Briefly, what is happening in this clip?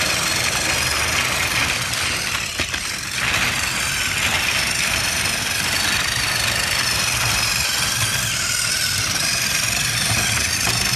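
Battery-powered toy train engine running on plastic track.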